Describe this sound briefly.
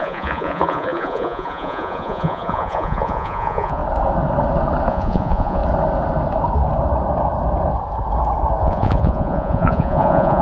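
Muffled underwater noise: a low, uneven rumble of water with gurgling.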